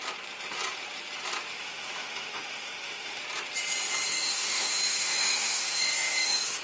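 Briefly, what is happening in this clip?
Table saw running, with a louder, high-pitched whine while the blade cuts through wood.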